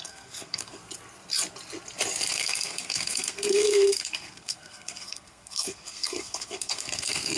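A person chewing a crunchy snack close to the microphone, in two spells of loud crackly crunching with a few sharp clicks, and a couple of short hums.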